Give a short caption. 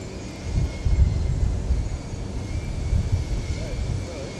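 Ventilation fans of a Cimbria grain dryer running with a steady high-pitched whine.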